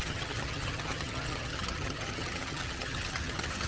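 Heavy rain of large drops pattering steadily on an umbrella, with fine scattered drop taps over a steady low rumble.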